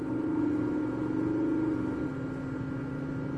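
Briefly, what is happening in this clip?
Hitachi Seiki Hitec-Turn 20S II CNC lathe running under power: a steady machine hum with a few steady whining tones.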